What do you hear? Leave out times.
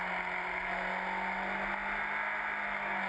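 Sport motorcycle engine running hard on a race track, heard onboard. It holds high revs.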